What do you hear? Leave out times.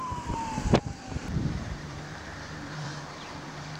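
An emergency vehicle siren wailing, its pitch sliding slowly down, snapping back up.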